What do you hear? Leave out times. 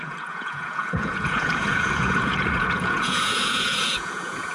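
Scuba regulator breathing recorded underwater.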